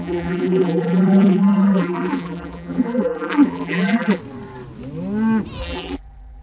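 Several cows mooing in overlapping calls: one long, low moo first, then a run of shorter moos, some rising higher. It all cuts off suddenly near the end.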